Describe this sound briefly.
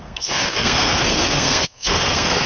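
Compressed-air blow gun hissing in long blasts over the fuel pump's lock ring on the fuel tank.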